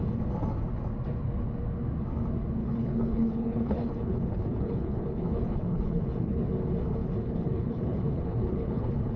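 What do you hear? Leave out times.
Electric train running slowly on its rails, heard from just behind the driver's cab: a steady rumble of wheels and car body.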